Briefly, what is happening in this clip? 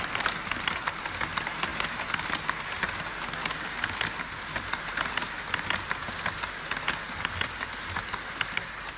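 HO scale model E5 series Shinkansen running on KATO Unitrack over a model truss bridge.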